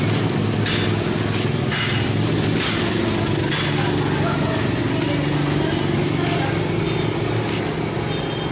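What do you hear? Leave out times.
Metal clicks and clinks of a worn motorcycle roller chain being handled at a steel bench vise.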